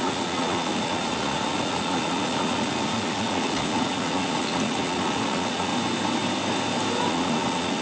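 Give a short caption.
Metal lathe running under power feed, taking a light screw-cutting pass as the tool traverses an oiled steel workpiece.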